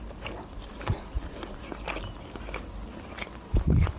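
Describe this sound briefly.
A person chewing sushi rolls close to the microphone: many small wet clicks and soft crunches of mouth sounds.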